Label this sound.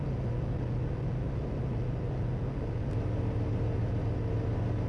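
truck engine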